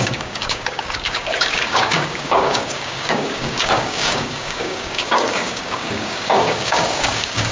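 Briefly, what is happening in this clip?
Wet gillnet being hauled by hand over the side of a metal skiff, with water splashing and dripping and irregular taps and knocks as the net, floats and salmon hit the hull.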